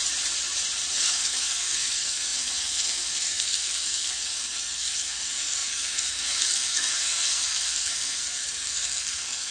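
Thin slices of beef brisket and enoki mushrooms sizzling steadily on a hot grill pan as they fry.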